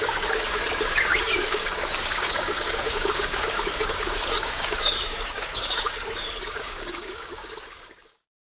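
Running water with short high bird chirps over it, fading out to silence near the end.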